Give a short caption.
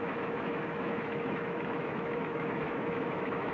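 Steel strip mill coiler winding rolled steel strip into a coil.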